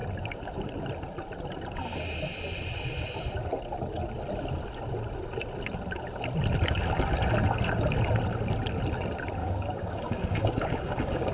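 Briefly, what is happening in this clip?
Diver's breathing underwater: continuous bubbling and rumbling of exhaled gas.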